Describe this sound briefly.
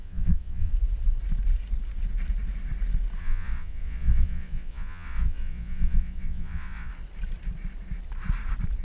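Mountain bike riding over a rough dirt and concrete-slab path: a steady low rumble from the ride, broken by frequent knocks and rattles as the bike goes over bumps.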